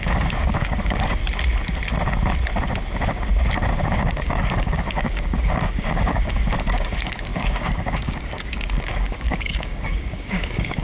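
Azub recumbent trike's tyres crunching and crackling through fresh snow as it is pedalled, a steady noise broken by many irregular small clicks and crunches.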